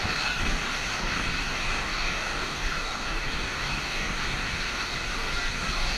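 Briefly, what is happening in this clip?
Water pouring over a low concrete weir, a steady rushing hiss.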